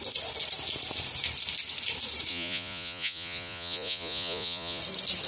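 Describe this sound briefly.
Heavy rain falling on a flooded street, with water running across it: a steady watery hiss dotted with many small drop splashes.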